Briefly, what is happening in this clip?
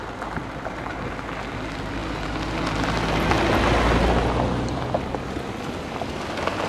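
Cars and a small truck driving past one after another on a gravel road, engines running and tyres crunching over the gravel.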